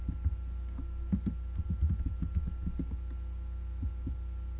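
Computer keyboard being typed on, the keystrokes picked up as irregular dull low taps over a steady electrical hum.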